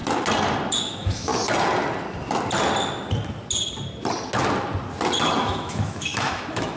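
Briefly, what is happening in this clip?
A squash rally: the ball is struck by rackets and smacks off the walls and glass in a quick, irregular run of sharp hits. Players' court shoes squeak briefly on the wooden floor between the shots.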